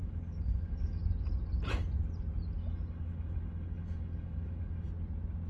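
Steady low rumble of a car driving, with a short higher-pitched sound about one and a half seconds in.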